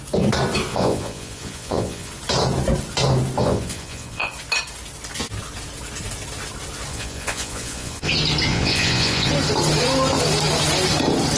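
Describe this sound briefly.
Fried rice cooking in a wok: a metal ladle repeatedly knocks and scrapes against the wok while rice and egg sizzle.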